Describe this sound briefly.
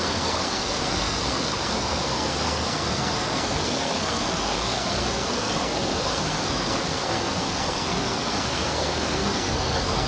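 Steady, unbroken rushing noise, even in level throughout, with no distinct events.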